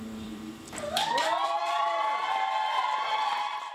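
A held final note dies away about a second in. Then audience members whoop and cheer in high, rising calls that are held until the sound cuts off at the end.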